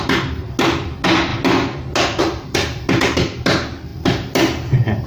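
A hand slapping the bottom of an upturned water basin, a dozen or more sharp taps at an uneven pace of two or three a second, stopping about four and a half seconds in. The tapping loosens a cured concrete weight plate so it will drop out of the basin used as its mould.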